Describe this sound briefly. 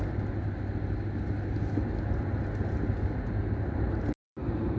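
Steady low rumble of road and engine noise inside a moving vehicle's cabin.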